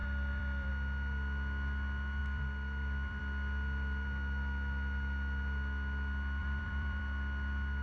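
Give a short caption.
RC model airplane's motor and propeller heard from a camera on board the plane, running at a constant throttle: a steady drone with a high whine on top. Fainter tones waver and glide up and down over it.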